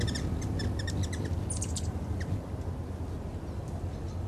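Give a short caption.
Hummingbirds chattering at a feeder.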